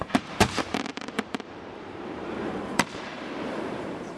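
Fireworks going off: a quick run of sharp cracks and pops in the first second and a half, then one louder bang about three seconds in, over a steady background rumble.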